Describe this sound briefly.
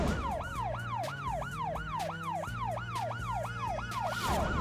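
Police car siren in yelp mode.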